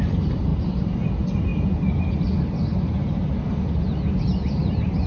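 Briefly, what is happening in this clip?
Outdoor ambience.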